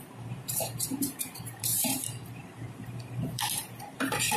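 Several light clinks and taps of a metal spoon against a stainless-steel bowl, the loudest coming in a quick cluster near the end, as a spoonful of seasoning is tipped into the mixture.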